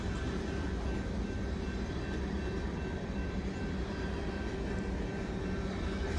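BNSF grain train's covered hopper cars rolling past a grade crossing: a steady, loud rumble of steel wheels on the rails, with a thin steady high ringing tone over it.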